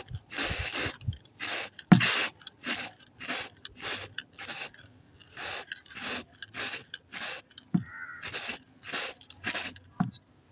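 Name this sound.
spray can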